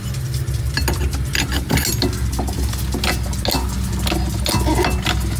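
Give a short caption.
Pittsburgh 8-ton hydraulic bottle jack being pumped by its handle, lifting a mobile home's steel frame to level it.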